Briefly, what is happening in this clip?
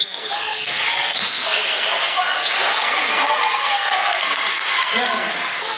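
Live basketball game sounds: the ball bouncing on a hardwood court and sneakers squeaking in short chirps, with players and spectators calling out.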